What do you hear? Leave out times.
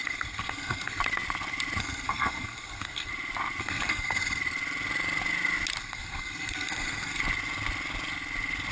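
Small 110cc pit bike engine running steadily while being ridden, with frequent sharp knocks and rattles from the bike bouncing over rough grass ground.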